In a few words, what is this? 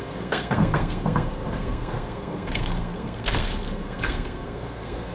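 footsteps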